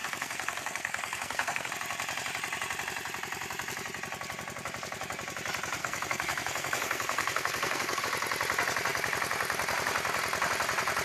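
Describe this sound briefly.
Small engine of a homemade walk-behind power cultivator running steadily with a rapid, even beat while its tines work the soil.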